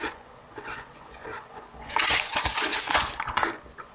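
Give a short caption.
Close-up chewing and crunching of a chocolate wafer stick: scattered small crisp clicks.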